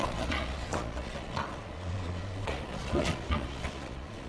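A string of light, separate clicks and taps as baked choux éclair shells are lifted off a perforated silicone mat on a metal baking tray with a plastic scraper and set down on a granite counter.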